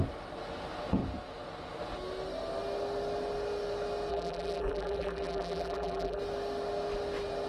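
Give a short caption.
Vacuum cleaner running with a steady whine over a rushing hiss.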